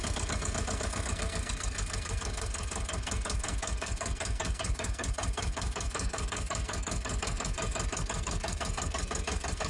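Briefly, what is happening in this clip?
Engine idling with a fast, even chugging rhythm.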